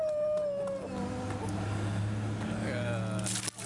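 One person's long, slowly falling cry of anticipation, then, about three and a half seconds in, a bucket of ice water splashing down over a seated man.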